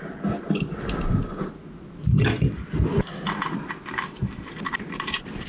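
Small clicks and knocks of a Coast Reels single-action reel's metal spool and backplate being handled and fitted back together, with one louder knock about two and a half seconds in.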